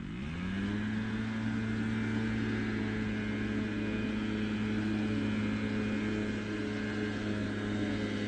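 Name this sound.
engine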